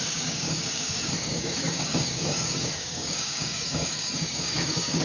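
DeWalt-style cordless drill running steadily at speed, its hooked bit spinning down in a hole in the plywood floor to chew out the laminated foam core beneath. It stops abruptly near the end.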